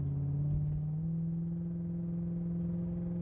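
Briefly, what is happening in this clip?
Car engine heard from inside the cabin while driving.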